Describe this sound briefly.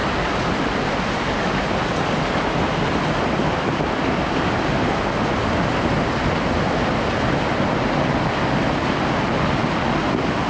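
Hailstones pelting down on roofs and the ground.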